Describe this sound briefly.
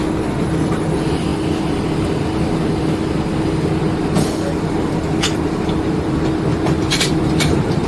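Diesel railcar engine idling steadily with a held drone while the train stands in the station, heard from inside the driver's cab.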